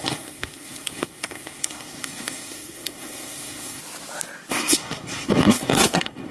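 Camera handling noise: scattered small clicks and rustles, then a run of loud bumps and scrapes in the last two seconds.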